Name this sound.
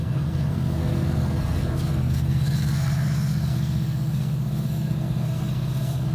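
diesel locomotive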